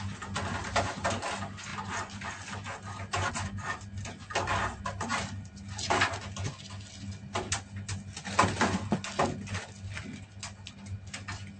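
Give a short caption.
Kittens' claws scratching, scrabbling and tapping irregularly against an upright post and a wooden floor as they play, over a low steady hum.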